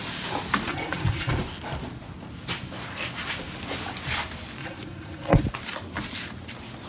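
Dogs playing with a Great Dane puppy: soft grunts, snuffles and scuffling. One sharp, loud thump comes about five and a half seconds in.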